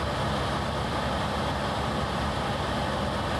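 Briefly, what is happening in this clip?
Helicopter in flight, heard from inside the cabin: the steady drone of the turbine engine and rotor, with a low hum of several steady tones under a wide hiss.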